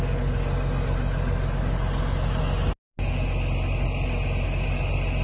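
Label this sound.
vehicle engine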